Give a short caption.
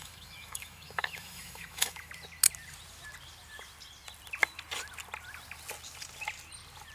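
A hunting knife cutting raw beef on a wooden cutting board, with several sharp knocks of the blade against the board.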